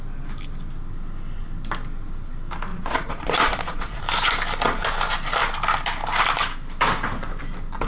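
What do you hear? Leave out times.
Card packaging being torn open and rustled by hand, in bursts of tearing and crinkling with sharp clicks.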